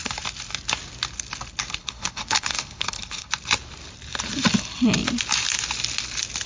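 Bubble wrap crinkling and crackling as it is pulled off nail polish bottles by hand, in many irregular sharp crackles.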